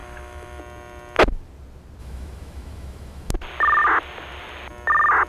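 Two-way fire radio channel between transmissions. A buzzing hum is broken by a sharp click about a second in and goes dead, then a second click brings it back. Two short hissy key-ups follow, each with a brief two-tone data chirp, the push-to-talk ID burst of a radio keying up.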